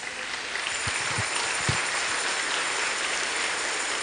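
Congregation applauding, swelling in over the first second and then holding steady.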